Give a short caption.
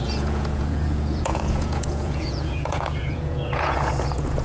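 Small clicks and taps of hands working wires at a plastic weatherproof electrical box.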